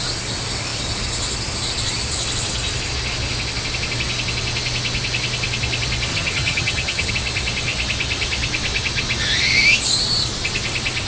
Woody House, 南投縣埔里鎮桃米里 - Bird calls
Bird calls
Binaural recordings
Sony PCM D100+ Soundman OKM II
Nantou County, Taiwan, 26 August 2015, 15:28